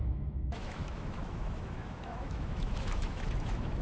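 Steady wind noise on the microphone outdoors, a low noisy rumble. It comes in under a second in, as the tail of an intro sting fades out.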